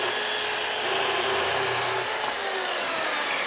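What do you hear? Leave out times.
Festool track saw running through a rip cut in plywood along its guide rail, with a dust extractor drawing through the hose.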